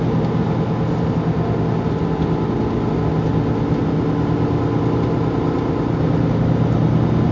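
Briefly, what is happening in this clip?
Mercedes-Benz Intouro bus's diesel engine idling steadily while the bus stands still.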